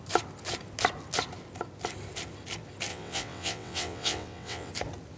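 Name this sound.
knife chopping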